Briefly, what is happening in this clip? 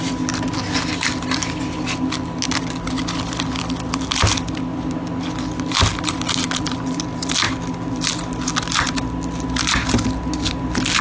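Food prep on a wooden cutting board: scattered knife and hand taps.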